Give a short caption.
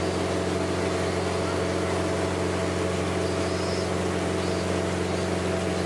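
Sightseeing cruise boat's engine running at a steady cruising drone, with water rushing past the hull.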